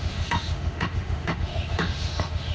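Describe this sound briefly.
Butcher's cleaver chopping beef on a wooden log chopping block.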